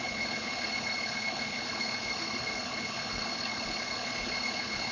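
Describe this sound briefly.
KitchenAid Professional HD stand mixer running steadily, driving its pasta press attachment as it extrudes pasta dough: an even motor whine with a high tone.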